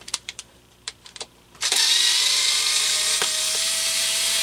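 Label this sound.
power screwdriver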